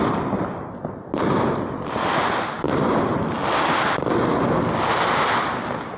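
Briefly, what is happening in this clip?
Fireworks going off.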